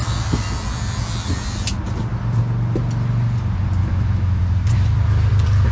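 A steady low motor hum that grows gradually louder, with a few faint clicks over it.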